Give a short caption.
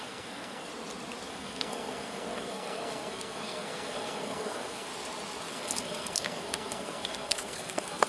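Steel multitool tapping and pressing against a birch-bark cylinder and its wooden bottom.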